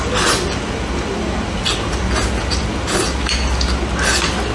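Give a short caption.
Close-up eating sounds: irregular wet chewing and mouth noises as mouthfuls of rice and stir-fried pork liver are eaten, with the occasional click of chopsticks against a bowl.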